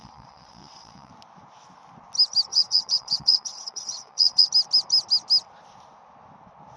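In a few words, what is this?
whistle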